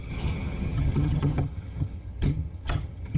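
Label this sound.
RAM module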